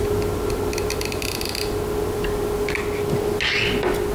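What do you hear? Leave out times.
A hot glue gun is squeezed.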